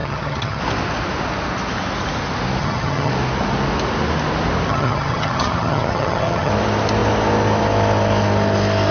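Street traffic, with a motor vehicle's engine growing steadily louder as it approaches and is loudest near the end.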